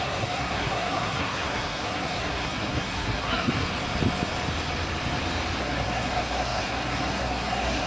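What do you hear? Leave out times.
Single-deck diesel bus engine running.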